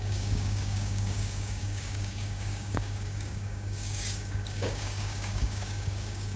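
Steady low electrical hum inside a small shop, with plastic bags and snack packets rustling and a couple of light knocks.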